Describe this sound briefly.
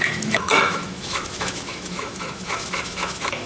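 Brass Victor Edge regulator fittings being threaded and tightened onto oxygen and acetylene cylinder valves with a wrench: scattered metallic clinks and taps.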